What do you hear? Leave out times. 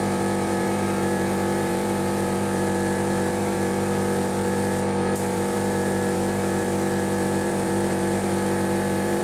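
Compressed-air paint spray gun hissing as it lays on a coat of 2K paint, over a steady machine hum.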